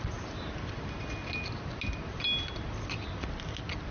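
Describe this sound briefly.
Scattered small metallic clinks and ticks, a few with a brief ringing tone, as a tool rocks a corroded ABS wheel-speed sensor back and forth in the front steering knuckle to break it loose.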